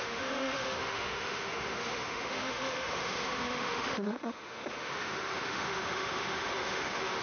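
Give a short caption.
A mass of honeybees buzzing close by, a steady many-voiced hum whose pitch wavers as the bees move about.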